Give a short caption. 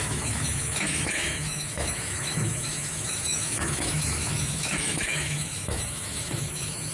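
Glass measuring-pipette forming machine running.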